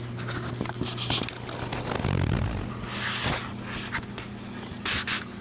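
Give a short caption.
Handling noise from a handheld camera being moved.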